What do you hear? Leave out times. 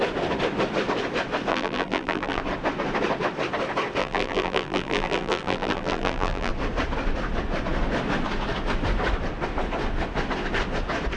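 Double-headed steam locomotives 3016 and 3642 working hard with a fast, steady exhaust beat, heard from an open carriage window together with the carriage wheels clicking over the rails.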